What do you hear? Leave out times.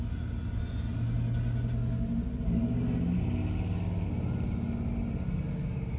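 Engine of a classic Chevrolet Impala convertible lowrider running at low revs as the car cruises slowly past, a steady low rumble whose pitch shifts a little a few times.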